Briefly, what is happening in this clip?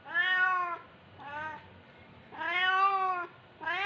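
A torbie cat meowing over and over, about a dozen meows in a row, some long and drawn out with a rise and fall in pitch, others short.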